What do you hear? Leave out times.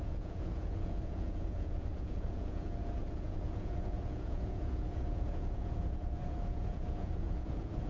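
Semi truck cruising on the highway, heard from inside the cab: a steady low rumble of diesel engine and road noise with a drone of engine tones.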